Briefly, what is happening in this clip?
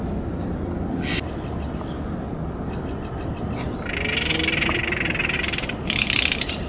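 Steller's jay giving harsh, raspy calls.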